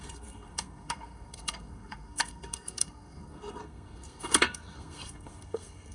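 Irregular light clicks and taps of a screwdriver tip on a steel battery tray bracket as it pierces the sticker over the mounting holes. The sharpest click comes about four and a half seconds in.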